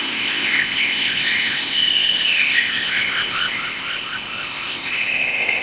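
Outdoor bush ambience: birds calling in short downward chirps over a steady high insect drone. About a second before the end, a fast insect trill starts.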